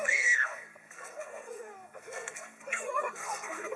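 Overlapping voices of children and a man on a trampoline: excited calls and chatter that keep going, loudest with a high call in the first half second.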